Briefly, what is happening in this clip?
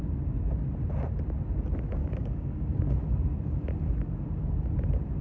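Steady low rumble of a car's cabin on the move, with a few faint clicks.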